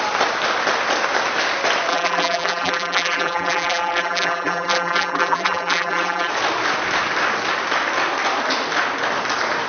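A crowd of people clapping, steady and sustained applause.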